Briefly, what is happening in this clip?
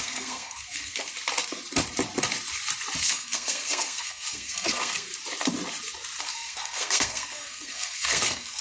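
Clear plastic wrap crinkling and tearing as it is pulled off a cardboard box, with scrapes and taps of the cardboard being handled.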